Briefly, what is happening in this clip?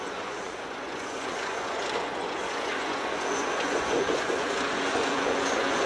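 Vintage Alco diesel locomotive 844 hauling two steel passenger carriages passes by.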